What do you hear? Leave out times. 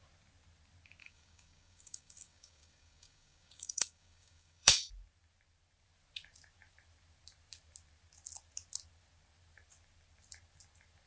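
Silicone dice molds being flexed and peeled off cured green resin dice: irregular sharp clicks and short crackles as the silicone pulls away from the resin.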